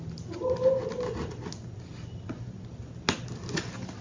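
Cardboard box and packaging being handled: light scrapes, rubs and taps, with a sharp click about three seconds in.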